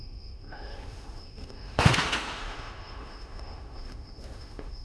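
A single rifle shot about two seconds in, dying away in a short echo. A steady, high-pitched insect drone runs underneath.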